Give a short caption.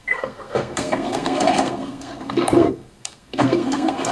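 Electric sewing machine stitching fabric in a series of short stop-start runs.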